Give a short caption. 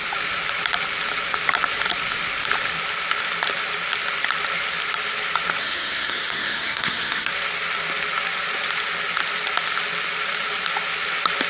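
Steady rain hissing down.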